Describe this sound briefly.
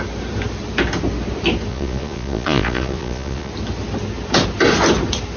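Scattered clicks and knocks of hands working plastic wiring clips and trim on a tailgate.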